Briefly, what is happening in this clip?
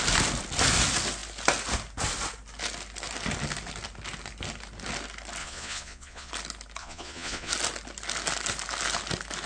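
Plastic bubble mailer crinkling and crackling as it is handled and cut open with scissors.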